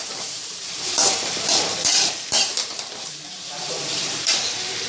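Chopped onions frying in oil in an aluminium kadai, sizzling steadily while a steel spatula stirs them, with several sharp clicks and scrapes as the spatula knocks against the pan.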